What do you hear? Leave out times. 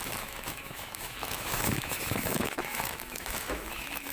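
Plastic wrapping crinkling as packs of disposable plastic cups are handled and loaded into a wire shopping trolley, with irregular clicks and knocks.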